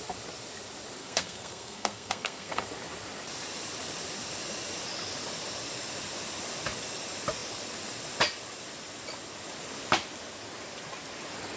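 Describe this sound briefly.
Machete blade chopping green bamboo.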